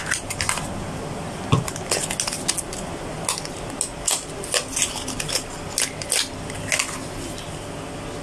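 Small cardboard boxes being opened and handled, their flaps and a small plastic pot giving a scatter of light clicks and taps that stop about six and a half seconds in.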